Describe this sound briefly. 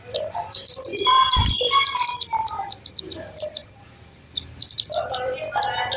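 A small flock of Indian silverbills chirping: many short, high-pitched calls coming in two bouts with a pause between them.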